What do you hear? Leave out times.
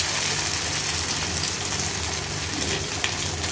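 Flour-coated mutton kababs sizzling in shallow oil in a frying pan.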